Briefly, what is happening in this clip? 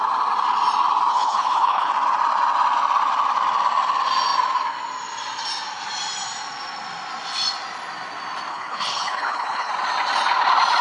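Bachmann Class 47 model locomotive's factory-fitted DCC sound decoder playing diesel engine sound through its small onboard speaker, with the wheels of the loco and its wagons clicking and rattling on the model track.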